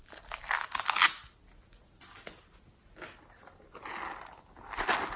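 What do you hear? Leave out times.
Plastic slime tubs and containers being handled and opened, and foam-bead slime pressed onto a tray of slime, giving crackling, crunching noises in separate bursts with short pauses between.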